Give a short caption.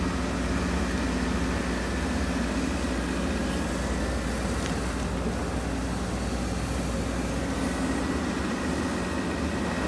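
Case CX210D excavator's diesel engine running steadily under working load as the boom and tiltrotator bucket move, with a steady drone and a faint high whine over it.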